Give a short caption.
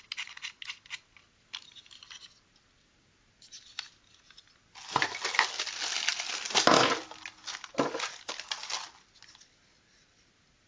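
Hard plastic parts of a ring-light phone-holder clamp being handled and adjusted: many small clicks, taps and ticks.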